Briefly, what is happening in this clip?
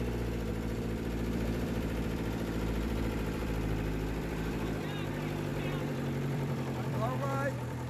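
Engine of an old 4x4 tour vehicle running as it drives off, heard from inside the vehicle.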